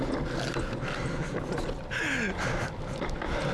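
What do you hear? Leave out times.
Longboard wheels rolling over pavement: a steady rumble, with sharp clicks now and then.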